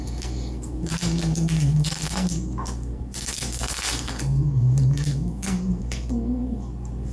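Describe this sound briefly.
Crinkling and crackling of a foil trading-card pack wrapper as it is torn open and handled, with the cards being pulled out and thumbed through.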